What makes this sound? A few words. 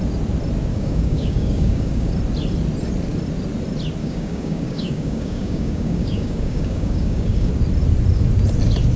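outdoor ambience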